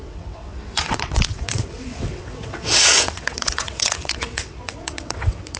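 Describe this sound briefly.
Handling noise of a phone held close to its microphone: scattered sharp taps and clicks, the kind that fingers make tapping and scrolling on the screen.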